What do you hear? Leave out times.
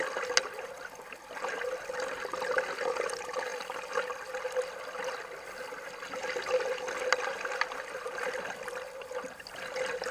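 Flowing river water picked up by a camera held underwater: a steady gurgling, trickling rush with scattered small clicks and ticks.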